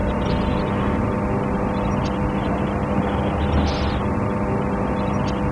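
A steady, dark ambient drone: a low hum with several held tones under a soft hiss, and a few faint clicks.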